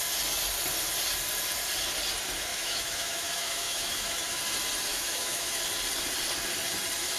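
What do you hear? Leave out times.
iRobot Roomba robot vacuum running on a hardwood floor: a steady whir of its vacuum motor and brushes with a faint whine.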